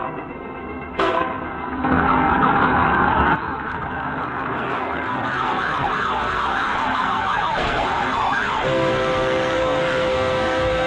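Two short horn blasts, then a police siren yelping, its pitch sweeping up and down several times a second. About nine seconds in, a Union Pacific locomotive's horn takes over with a long steady chord.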